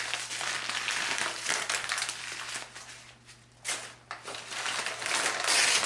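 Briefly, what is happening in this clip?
Thin phone-book pages being crumpled by hand, a dense crinkling that comes in long bursts broken by a few short pauses.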